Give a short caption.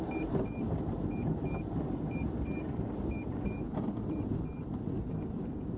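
Continental IO-360 six-cylinder aircraft engine running steadily, with airflow noise.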